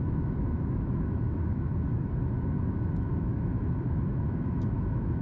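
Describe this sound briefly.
Steady cabin noise of a Boeing 737 MAX 8 in flight, heard from a window seat: the rush of air and the CFM LEAP-1B turbofans.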